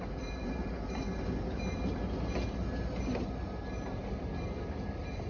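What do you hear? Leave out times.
A diesel freight locomotive approaches, its engine rumble growing steadily louder.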